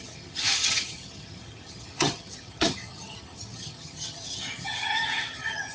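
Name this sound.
rooster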